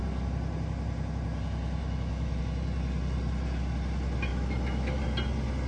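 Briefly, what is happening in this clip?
Volvo EC360B LC crawler excavator's diesel engine running steadily while the boom and arm are worked through the hydraulics.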